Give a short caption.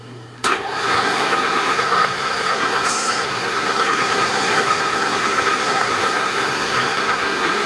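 Bridgeport milling machine spindle running with a steady hum.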